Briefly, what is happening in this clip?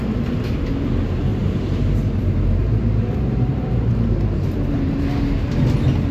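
Scania city bus driving between stops, heard from inside the cabin: a steady low rumble of engine and road noise.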